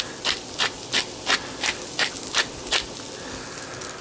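Wooden pepper mill being twisted to grind pepper, about ten crunching grinding strokes at roughly three a second. It stops about three seconds in.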